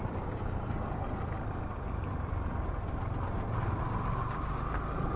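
Yamaha R15 V3 motorcycle on the move: engine running under steady wind rush on the rider's microphone, with a faint whine rising slightly in pitch over the last two seconds.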